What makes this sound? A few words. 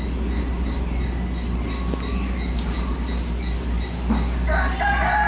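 rooster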